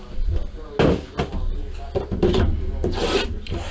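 Cardboard trading-card boxes handled on a table: two knocks as a box is set down, the second the loudest, then cardboard rubbing and scraping as the boxes are slid and moved.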